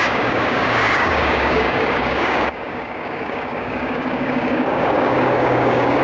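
Heavy truck engine running loudly, with two short hissing bursts near the start. The sound cuts off abruptly a little under three seconds in, and a steady engine drone then builds back up.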